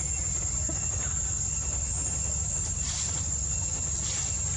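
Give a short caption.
Steady high-pitched insect drone from the surrounding forest, over a low rumble.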